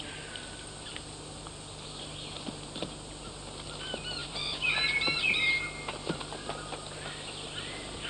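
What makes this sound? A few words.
animal calls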